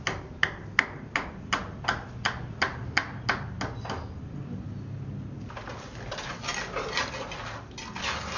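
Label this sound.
construction tools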